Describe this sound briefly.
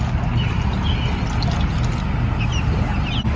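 Water poured from a plastic jug into a chick waterer, with a few faint chick peeps over a steady low rumble.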